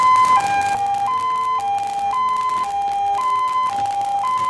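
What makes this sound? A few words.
siren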